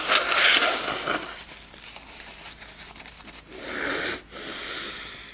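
A person's breath close to the microphone: a long, loud, noisy exhale at the start that fades out, then two shorter breaths about three and a half seconds in.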